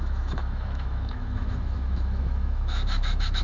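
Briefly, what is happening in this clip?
Thin wooden model parts being worked by hand.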